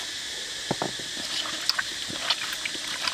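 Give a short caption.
Water splashing and trickling as raw pork belly is squeezed and rinsed by hand in a wok of water.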